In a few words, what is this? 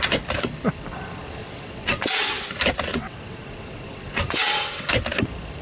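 rifle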